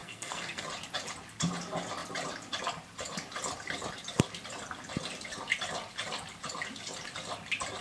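A dog lapping water from a bowl: faint, irregular wet laps, with one sharp click about halfway through.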